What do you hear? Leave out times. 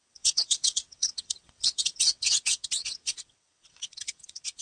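A pet rat chewing food close up: rapid crisp clicks in short bursts, with brief silences between.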